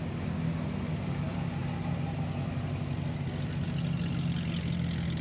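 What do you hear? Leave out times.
A car engine idling steadily, its low, even note slowly getting a little louder.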